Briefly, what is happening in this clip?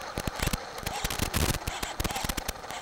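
Brushless motor of a Traxxas 4x4 Slash VXL RC truck whining up and down with the throttle, over fast, continuous rattling and knocking from the chassis, suspension and tyres as it drives over roots, dirt and wooden boards.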